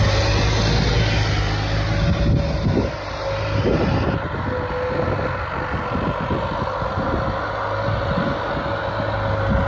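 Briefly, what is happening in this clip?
Turbocharged tractor engine running steadily under load while pulling a disc harrow through tilled soil.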